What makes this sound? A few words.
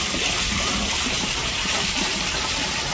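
water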